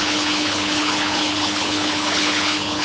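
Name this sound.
blow dryer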